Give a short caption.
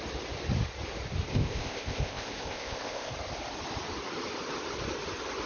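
River Ribble's water rushing steadily.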